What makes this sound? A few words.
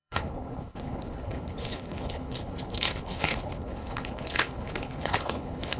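card pack wrapper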